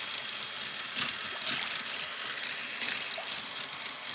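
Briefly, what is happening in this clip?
Motorcycle chain running fast over a wheel spun by an electric drill, rattling steadily as it carries water up out of a bucket and flings it off in spray, with the drill's motor whining thinly at a steady pitch.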